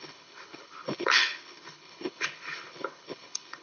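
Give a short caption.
Wooden puzzle pieces clacking and tapping against a wooden inset puzzle board in a string of separate knocks.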